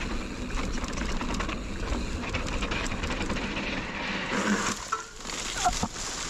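Mountain bike descending a steep, rocky trail: the bike rattles and the tyres crunch over rock with many small knocks. About four and a half seconds in, a louder hissing scrape of tyres on loose dirt sets in, with a few short squeaks.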